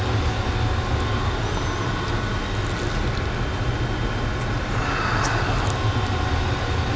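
Steady low hum and rumble with faint steady tones above it, a continuous machine-like drone; a brief faint hiss about five seconds in.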